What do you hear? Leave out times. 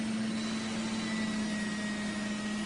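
Breville centrifugal juicer motor running steadily while oranges are pushed down the feed chute.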